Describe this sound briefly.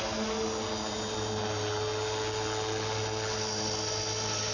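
Align T-Rex 450 Pro electric RC helicopter in flight.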